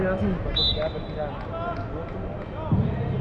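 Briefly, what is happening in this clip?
Reverberant indoor soccer-hall ambience: distant voices and soccer balls thudding on the turf.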